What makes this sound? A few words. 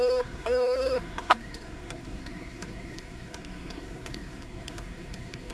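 beeps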